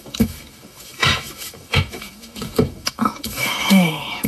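Cards being laid down and slid on a tabletop: a string of sharp slaps and taps, the loudest about a second in. Near the end comes a brief voice-like sound.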